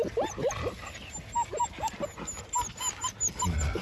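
Six-week-old German Shepherd puppies at play, giving short whines and a string of brief, high-pitched yips and squeaks.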